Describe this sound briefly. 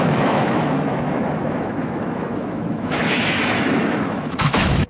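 Loud, dense rumbling and booming, like a dramatic soundtrack effect.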